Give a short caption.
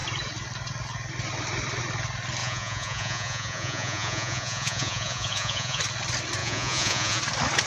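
Small engine of an irrigation water pump running steadily: a constant low hum under an even rushing noise, with a few faint clicks.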